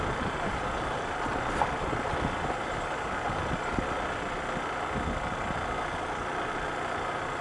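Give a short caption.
Motorcycle riding over a rough dirt and gravel track.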